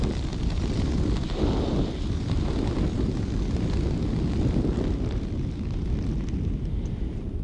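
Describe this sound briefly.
Airflow buffeting a helmet-mounted camera's microphone during a parachute descent: a loud, steady low rush.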